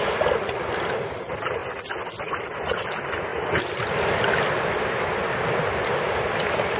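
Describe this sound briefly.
Shallow seawater splashing and sloshing around a dog that is pawing and nosing at the seabed to bury a stick. Many small, irregular splashes sound over a steady wash of water.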